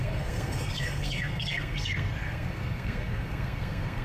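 A small bird chirping four quick, high notes in a row about a second in, over a steady low rumble.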